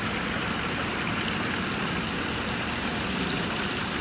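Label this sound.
stream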